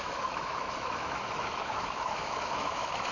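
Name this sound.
waterfall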